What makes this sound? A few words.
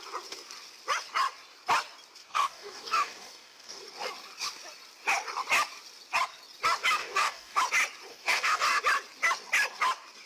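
dogs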